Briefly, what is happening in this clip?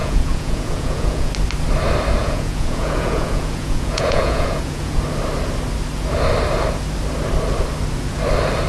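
A person breathing steadily close to the microphone, with a few faint sharp clicks and a single low thump late on.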